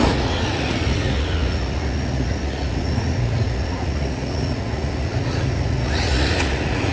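Traxxas Maxx RC monster truck's brushless electric motor whining and its tyres running on asphalt as it drives off down the street, fainter at a distance. About five and a half seconds in there is a brief rising-and-falling whine as it speeds up again.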